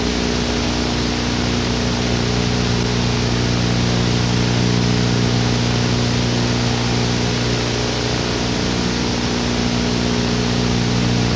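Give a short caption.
Steady electrical hum with a layer of even hiss and nothing else: the background noise of the recording, with no other sound.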